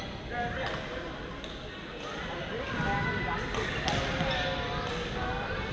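Sharp racket strikes on shuttlecocks from several badminton courts at once, a crack every second or so, over a steady hubbub of voices in a large gym.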